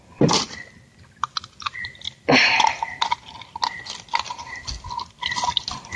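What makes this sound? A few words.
plastic bag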